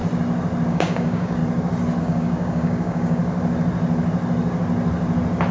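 A steady low hum, with a sharp click, like a finger snap, about half a second in and a fainter one near the end.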